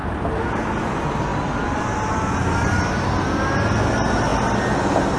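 Road traffic passing on a busy multi-lane street, a steady rush of cars, vans and a pickup. Through it runs an engine whine that slowly rises in pitch as a vehicle accelerates.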